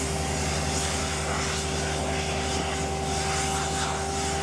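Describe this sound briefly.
Tracked vacuum paver-laying machine running steadily: its engine and vacuum pump give a constant hum under a strong rushing hiss of suction air.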